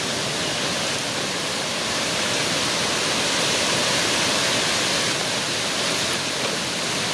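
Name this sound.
background noise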